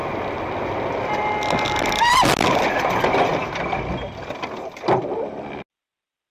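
Dashcam audio of a car crash: road and engine noise inside the car, a brief steady tone, a short rising squeal, then a loud collision impact about two seconds in and a second bang about four and a half seconds in. The sound cuts off abruptly about five and a half seconds in.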